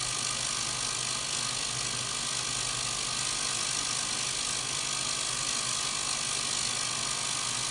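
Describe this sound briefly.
Small ultrasonic cleaning bath running.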